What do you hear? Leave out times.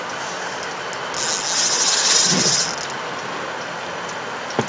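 Fishing reel buzzing in two bursts while a hooked steelhead is played.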